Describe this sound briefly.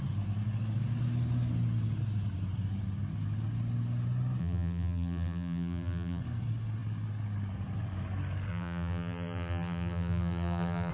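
Several demolition-derby minivan engines revving at once, their pitches rising and falling over one another as the vans accelerate and push through deep mud.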